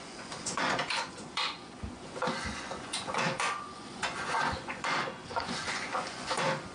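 Metal clanks, clicks and rattles from a new Evolution 15-inch metal-cutting chop saw's parts being handled and moved by hand, a dozen or so sharp knocks spread unevenly.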